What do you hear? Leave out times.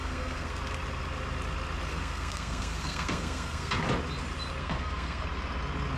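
Caterpillar tracked hydraulic excavator's diesel engine running steadily under digging load.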